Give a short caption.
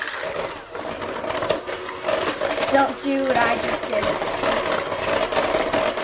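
Electric hand mixer running at raised speed, its beaters whirring through cake batter in a stainless steel bowl with a steady hum.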